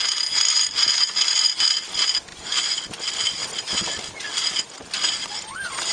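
Sailboat winch ratcheting as its handle is cranked to hoist a sail: a rapid metallic clicking of the pawls that comes in spurts, with short pauses between strokes.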